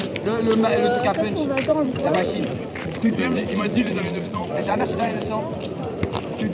Ottignies-Louvain-la-Neuve, Belgium - Louvain-La-Neuve, a welcoming city
Sound of my city. In first stationary on the 3 first minutes, young people playing football. After, this is a walk into the city. You can hear all the bars, the restaurants, and simply people drinking beers or juices into the streets. Also young people cheating, a baby and a few tourists walking... This is a welcoming city. It's a quiet business day and everybody is easygoing.
8 August 2018, 20:15